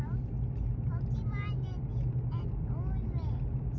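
Steady low road and engine rumble inside a moving car's cabin, with a young child's voice faint over it in short bits.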